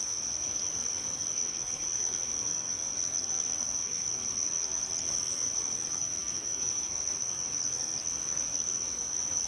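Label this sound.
water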